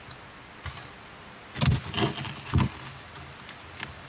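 A utensil knocking against a small cup while stirring cornstarch and water for oobleck: two light knocks about a second apart, with a fainter tap between.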